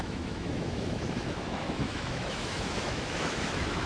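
Sea surf breaking against shoreline rocks and washing over them in white foam: a steady rush of water.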